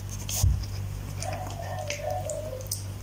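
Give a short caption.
Shiba Inu puppies whimpering faintly.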